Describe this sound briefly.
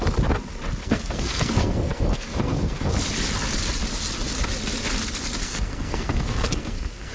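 Mountain bike riding down a wet dirt trail: wind buffeting the microphone, tyres rumbling over the ground and the bike rattling and knocking over bumps.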